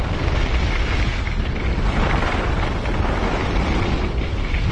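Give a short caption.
Heavy wind rumble on the microphone of a skier going downhill at speed.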